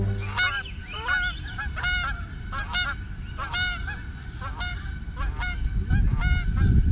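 A flock of geese flying over, honking: many short calls overlapping, a few each second, over a low rumble that swells near the end.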